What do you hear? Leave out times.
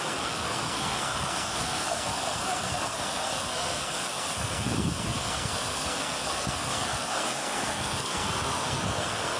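Steady rushing of a waterfall, with gusts of wind buffeting the microphone a few times.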